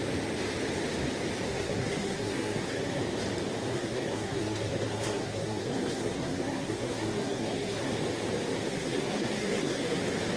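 Steady rushing of fast-flowing river water, an even roar that does not let up.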